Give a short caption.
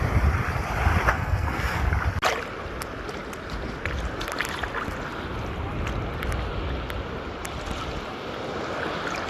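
Small surf waves washing around in shallow sea water.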